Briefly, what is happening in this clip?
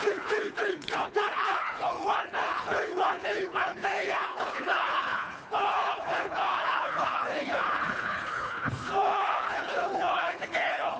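A team of men chanting and shouting a Māori haka in unison, broken by frequent sharp slaps and stamps.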